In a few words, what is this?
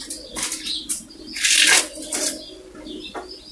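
bird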